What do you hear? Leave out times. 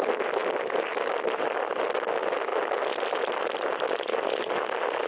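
Steady rushing ride noise from a camera mounted on a moving bicycle: wind on the microphone and tyres rolling on wet pavement.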